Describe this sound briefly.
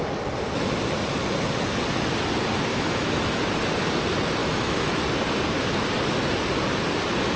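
Rushing river rapids: a steady wash of white-water noise.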